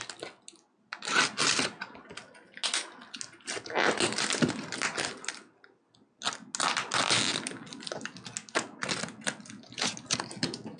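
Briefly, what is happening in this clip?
A cardboard box wrapped in packing tape being torn open by hand: tape ripping and cardboard crinkling and tearing in irregular bursts.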